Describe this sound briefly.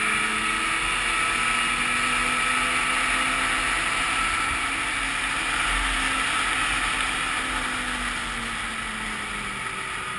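1995 Ski-Doo Grand Touring's two-stroke engine running under way on a snowmobile trail.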